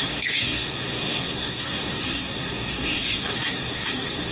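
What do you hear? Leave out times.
Steady high insect drone, like crickets.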